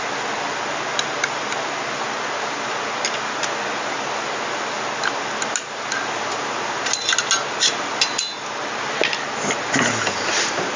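Sharp metallic clicks and taps, bunched about halfway through, as the coil return spring is worked onto the rocker arm of a Carter six-screw mechanical fuel pump. Near the end, a brief rustling knock as the pump body is handled, over a steady hiss.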